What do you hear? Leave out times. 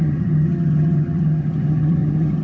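Boat motor running steadily at cruising speed, an even drone with a strong low hum.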